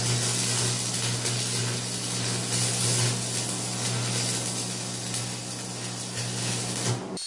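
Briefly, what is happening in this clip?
Electric arc welder welding a steel pipe mast.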